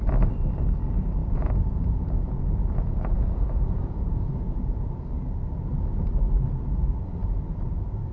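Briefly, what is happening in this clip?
Car driving slowly on a city street, its engine and tyre rumble heard from inside the cabin as a steady low drone.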